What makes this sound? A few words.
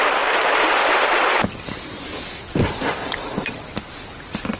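river water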